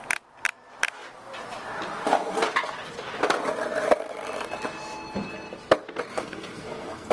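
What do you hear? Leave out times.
Knocks and clatter of skateboards being carried through a door and into a restaurant dining room, over background voices.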